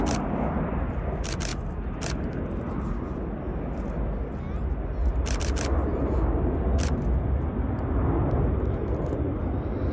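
Airbus Beluga XL's twin turbofan jet engines running as the aircraft flies past, a steady deep rumble that holds level throughout. Short bursts of rapid sharp clicks cut in several times.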